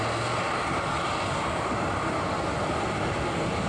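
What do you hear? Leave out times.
Boeing 737-800's CFM56-7B turbofan engines running steadily as the airliner rolls along the runway.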